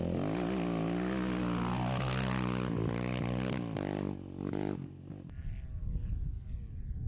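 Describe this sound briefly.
Rally-raid cars' engines revving hard at speed on a gravel stage, the pitch climbing and dropping again and again as they shift gears, with tyre and gravel noise underneath. Several cars are heard in turn.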